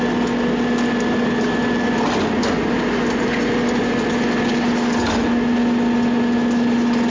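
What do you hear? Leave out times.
Garbage truck engine on a 2014 Isuzu rear loader running at a raised, steady speed to drive its hydraulics, a steady hum throughout. Over it come scattered knocks and clatter as the rear cart tipper lifts a recycling cart and dumps it into the hopper.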